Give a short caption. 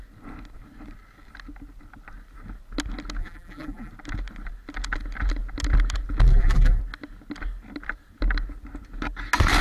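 Rustling and knocking as someone wades through deep snow and pushes past snow-laden branches, with handling knocks on the camera and low rumble on the microphone.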